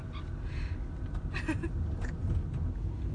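Inside a moving car: a steady low rumble of engine and road noise, with a few brief faint murmurs from the passengers.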